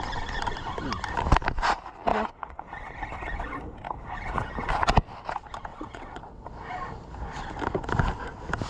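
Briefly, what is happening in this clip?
Noise of a hooked smallmouth bass being fought from a small boat: handling knocks and rustling over a steady rush of wind and water, with a few short rising squeaks.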